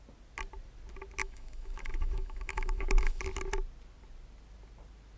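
Quick, irregular taps and clicks of thumbs on a smartphone, from about half a second in until about three and a half seconds in.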